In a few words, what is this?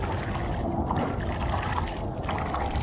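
fish splashing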